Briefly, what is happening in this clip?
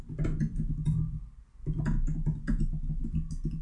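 Typing on a computer keyboard: two runs of quick key clicks.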